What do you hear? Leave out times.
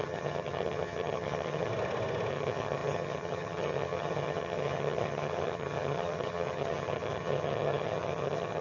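8mm film projector running: a steady, unchanging mechanical whirr with a constant level throughout.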